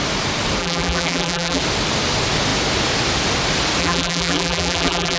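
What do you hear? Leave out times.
Waterfall.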